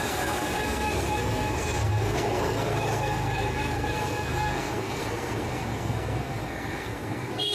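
Electric hair clipper buzzing steadily as it cuts short hair up the side of the head around the ear, a little louder about two seconds in. A brief high-pitched chirp sounds near the end.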